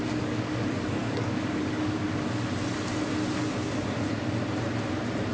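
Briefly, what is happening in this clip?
Steady mechanical hum of kitchen equipment beside a gas burner, with a few light clicks of chopsticks against the steel frying pan as the noodles are stirred.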